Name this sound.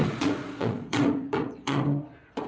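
hammer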